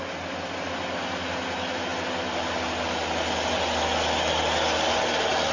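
Diesel truck engine running steadily as a Hino dump truck comes round the bend and closes in, growing louder throughout.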